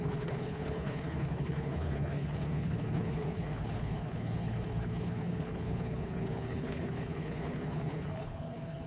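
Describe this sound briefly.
Mercedes-Benz Citaro O530G articulated bus's diesel engine running, heard from on board.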